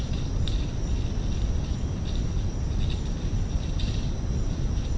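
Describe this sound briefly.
Steady high-pitched drone of an insect chorus in tropical forest over a low hiss of background noise.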